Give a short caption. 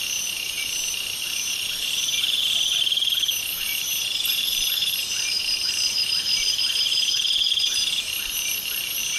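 Night-time insect chorus.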